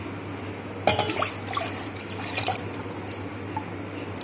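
Mango juice being poured from a bowl into a steel pot and scraped out with a silicone spatula: liquid splashing, with light clinks and scrapes against the steel starting about a second in. A steady low hum runs underneath.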